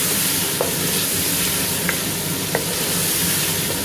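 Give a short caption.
Onions and tomatoes sizzling in hot oil in an aluminium pot as a wooden spoon stirs them, with four sharp knocks of the spoon against the side of the pot.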